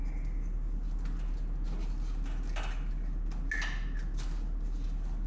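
Small plastic clicks and rustling of wiring harness connectors being handled, with a sharper click just under three and a half seconds in, over a steady low hum.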